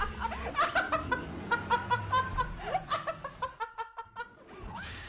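A young woman laughing hard, in a fast run of loud, high-pitched cackles several times a second, ending in a longer breathy sound near the end.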